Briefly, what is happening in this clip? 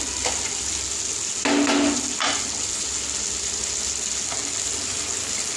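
A wooden spatula stirs sprouted moong and sliced vegetables in a nonstick kadai, with a steady sizzle from the pan.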